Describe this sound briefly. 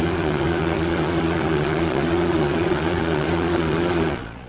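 Rotax 912S flat-four aircraft engine running steadily on the ground, propeller turning.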